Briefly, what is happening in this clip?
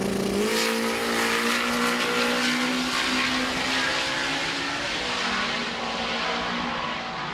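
Two rear-wheel-drive drag cars launching from the line and accelerating hard down the strip. The engines jump sharply in pitch at the launch, with some tire squeal.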